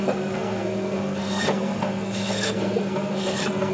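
Electric band saw running with a steady hum while its blade rasps through pangas fish, cutting it into steaks. Three rasping cuts come about a second apart in the second half.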